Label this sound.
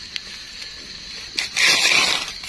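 dry leaves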